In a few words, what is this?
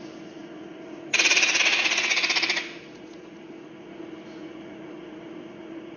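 parrot chick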